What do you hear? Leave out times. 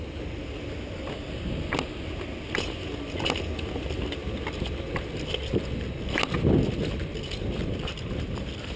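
Wind rumbling on a GoPro's microphone.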